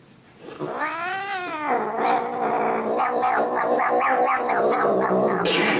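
Domestic cat yowling. About half a second in comes one rising-and-falling yowl, then a longer yowl that wavers several times a second, ending in a short hissy burst.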